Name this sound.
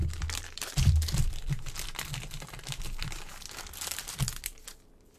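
plastic sleeve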